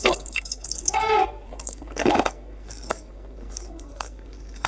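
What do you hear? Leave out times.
Close-miked crunching and chewing of golgappe (pani puri).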